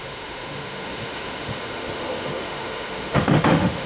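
A short clatter of knocks about three and a half seconds in as a pedestal fan is handled and set in place on the floor, over a low steady hum.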